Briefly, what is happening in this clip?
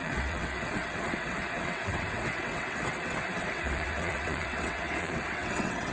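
Electric hand mixer running, its wire beaters whipping egg whites and sugar into meringue in a glass bowl.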